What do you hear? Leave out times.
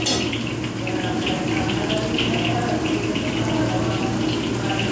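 Kitchenware clinking.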